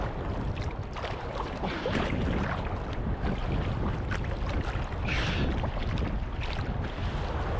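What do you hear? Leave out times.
Wind buffeting the microphone over choppy shallow seawater sloshing and small waves washing over reef rocks, with a few short splashes.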